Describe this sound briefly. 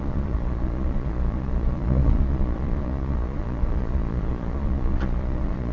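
Car cabin noise while driving at city speeds: a steady low rumble of road and engine, picked up by the windscreen-mounted dash cam's built-in microphone.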